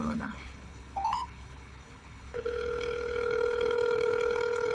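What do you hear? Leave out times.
Smartphone on speakerphone playing the ringback tone of an outgoing call.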